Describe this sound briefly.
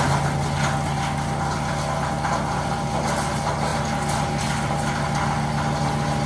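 Engine-driven wood chipper running steadily at full speed, with short crackling surges now and then as branches are fed in and chipped.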